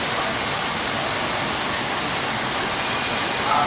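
Steady rushing noise with no distinct events. Faint voice-like tones come in near the end.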